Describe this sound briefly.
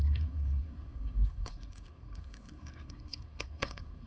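Cast pieces being popped out of flexible silicone molds by hand: soft, scattered clicks, crackles and peeling sounds as the silicone is bent back and releases, with low rumbles from handling the molds.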